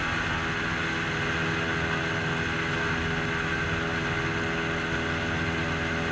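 Airboat's engine and propeller running steadily while under way, a loud, even drone that holds at one pitch.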